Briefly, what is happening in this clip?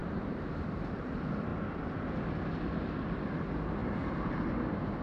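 Steady rumble of an Airbus A380's jet engines at taxi power.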